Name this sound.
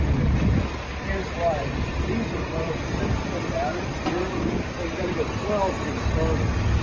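engine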